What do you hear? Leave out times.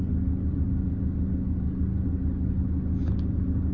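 Steady low hum inside a parked car's cabin.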